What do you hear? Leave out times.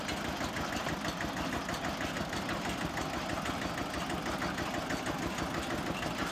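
Single-cylinder diesel engine of a borewell drilling rig running steadily with a rapid, even pulsing beat, belt-driving the rig's mud pump and drill.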